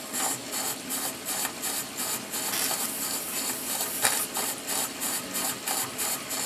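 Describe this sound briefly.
Retrol model walking beam steam engine, single-acting, running on live steam.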